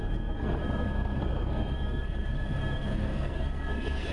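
Écureuil helicopter heard from inside the cockpit: a steady low rotor beat with a constant high whine over it.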